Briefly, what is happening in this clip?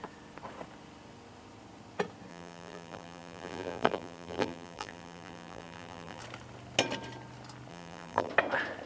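Metal clinks and clanks of a lid lifter hooking and raising the charcoal-covered lid of a cast iron Dutch oven.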